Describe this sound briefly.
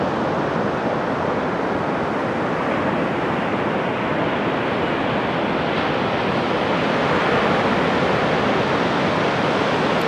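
Pacific Ocean surf on a beach.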